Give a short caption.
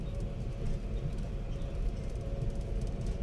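Engine and tyre noise heard from inside a moving vehicle on a paved road: a steady low rumble.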